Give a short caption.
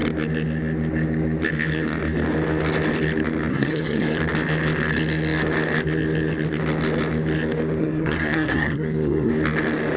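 Powered paraglider's engine and propeller running steadily in flight.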